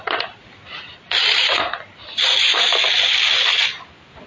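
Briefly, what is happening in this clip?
Small electric motors of a toy remote-control stunt car whirring in several short bursts as the controller's sticks are pushed and released.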